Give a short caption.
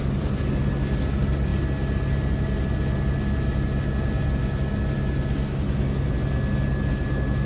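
Helicopter in flight, heard from inside the cabin: a steady engine and rotor drone with a thin, constant whine above it.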